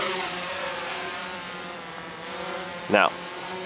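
Quadcopter's brushless motors and propellers whining steadily in flight, running on SimonK-flashed 30-amp speed controls. The whine fades and drops slightly in pitch over the first couple of seconds as the craft moves away.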